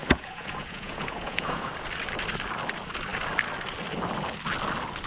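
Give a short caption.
Mountain bike riding down rocky, loose singletrack: tyres crunching over gravel and stones, wind on the camera microphone, and the bike rattling and clicking over the bumps.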